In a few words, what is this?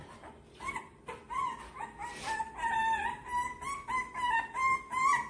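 puppy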